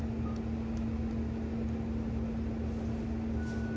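A steady low mechanical hum with one strong pitch runs throughout and is the loudest sound. Faint sharp clicks of someone chewing a bite of a sub sandwich sit over it, and a brief high beep sounds near the end.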